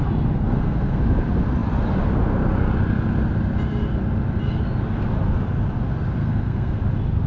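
Steady city road traffic heard from a moving car, a dense low rumble of engines and tyres. A few short, faint horn beeps sound around the middle and again near the end.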